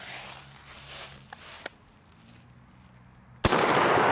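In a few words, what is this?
shotgun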